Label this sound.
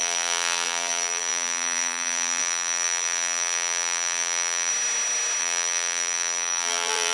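router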